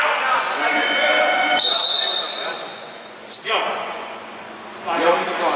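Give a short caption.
Indistinct voices echoing in a gymnasium during a basketball game, with short high squeaks of sneakers on the court and basketball bounces.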